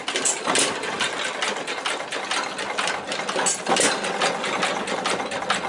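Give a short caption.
1918 1¼ hp Baker Monitor pumping engine running and working a Beatty water pump.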